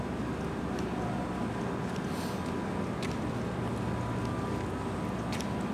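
Steady mechanical drone with a constant low hum, like running machinery or air handling, with a few faint clicks.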